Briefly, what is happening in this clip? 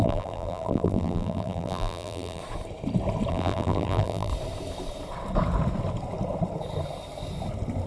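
Scuba diver breathing underwater through a regulator.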